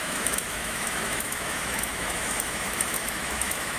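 Steady hiss of rain, with scattered faint ticks of drops.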